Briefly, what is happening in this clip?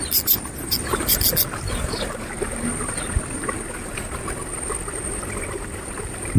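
Handling of a fly rod and reel.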